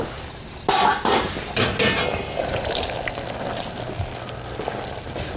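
Four sharp metal clanks of stainless steel pots and a saucepan being handled at a stovetop, between about a half and two seconds in, followed by a faint steady hiss.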